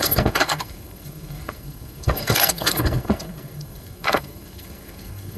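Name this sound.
brass cases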